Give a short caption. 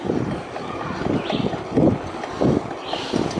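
Bicycle rolling over interlocking concrete paving blocks, rattling with irregular bumps and jolts.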